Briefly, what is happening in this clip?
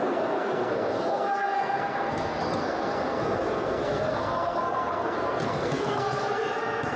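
Futsal ball being kicked and bouncing on a hard sports-hall floor: several sharp impacts.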